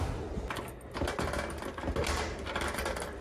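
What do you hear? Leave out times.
Metal roll-up storage-unit door pulled down.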